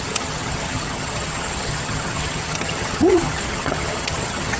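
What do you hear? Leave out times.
Outdoor wood cooking fire under a clay pot: a steady hiss with scattered sharp crackles, over a steady high insect buzz.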